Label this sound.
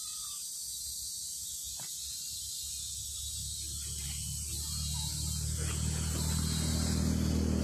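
engine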